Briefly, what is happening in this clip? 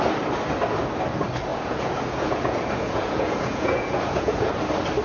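ValmetSchlieren escalator running: a steady mechanical rumble with a continual light rattle from the moving steps.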